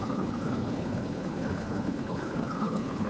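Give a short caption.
Distant siren wailing.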